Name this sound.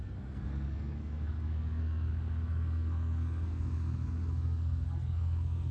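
vehicle engine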